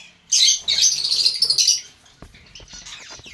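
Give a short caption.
Lovebirds calling in an aviary.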